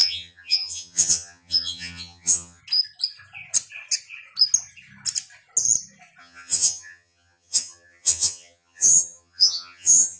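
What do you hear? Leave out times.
Male Van Hasselt's sunbird (kolibri ninja) singing hard.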